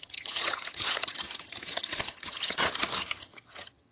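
Wrapper of a Topps Finest baseball card pack crinkling and tearing as it is opened by hand, a dense run of small crackles that dies away about three and a half seconds in.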